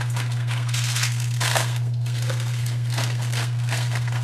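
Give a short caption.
Plastic bag crinkling in short bursts, with small handling clicks and knocks, as food and a drink bottle are packed into a bag. Under it runs a steady low hum.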